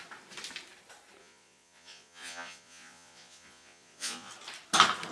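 Footsteps crunching over debris and broken glass, with light metallic clinks from loose scrap. About four and a half seconds in comes a louder clatter and scrape.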